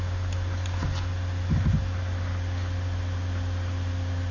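Steady low electrical hum of the recording setup, with a few faint computer-key clicks as the file name is edited, and a soft low thump about one and a half seconds in.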